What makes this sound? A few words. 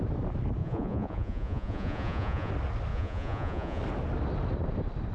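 wind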